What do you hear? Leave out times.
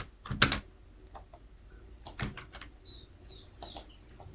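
Typing on a computer keyboard: irregular keystrokes in short runs, with brief pauses between them.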